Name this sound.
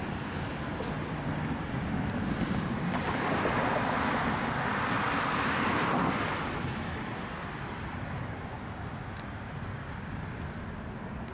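horn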